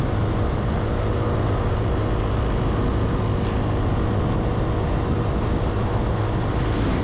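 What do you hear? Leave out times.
A motorbike riding along: a steady engine hum under heavy wind noise on the microphone.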